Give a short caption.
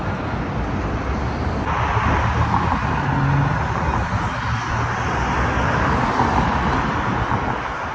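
Street traffic.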